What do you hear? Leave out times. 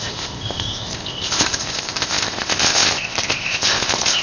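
Close hand-handling noises.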